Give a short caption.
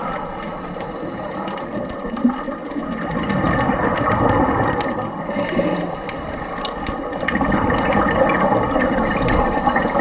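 Scuba diver's regulator breathing heard underwater.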